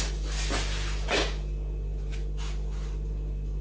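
Steady low electrical hum under faint rustles of a foam cake dummy with a fondant book topper being lifted and turned in the hands, with one short knock just over a second in.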